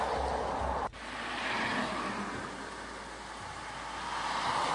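Wind and tyre noise of a car driving along a highway, heard from inside the moving car, swelling as oncoming vehicles pass near the start and again near the end. The noise breaks off suddenly about a second in, then picks up again.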